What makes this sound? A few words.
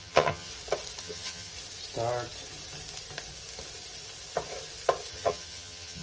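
frying onions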